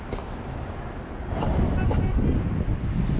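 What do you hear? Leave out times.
Outdoor background rumble of wind and distant road traffic.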